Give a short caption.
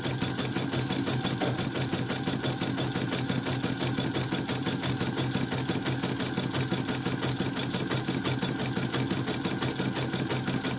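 Elnoss embroidery machine stitching a test design: its needle bar and rotary hook clatter in a rapid, even rhythm.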